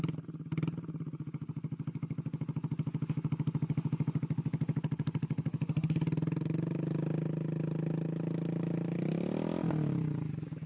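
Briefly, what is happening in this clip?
Yamaha Mio GT scooter's single-cylinder four-stroke engine running steadily through a short aftermarket exhaust fitted with a dB killer silencer insert, turning the rear wheel on the stand.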